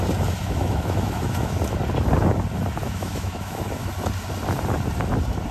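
Kubota rice combine harvester running at work, its engine a steady low drone under irregular crackling as it cuts and takes in lodged rice stalks.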